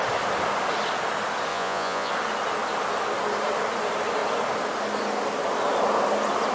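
Steady outdoor background noise with a faint, unchanging low hum.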